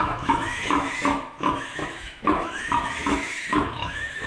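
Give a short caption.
Piglet squealing over and over while held and restrained for an iron injection. The squealing is nearly continuous.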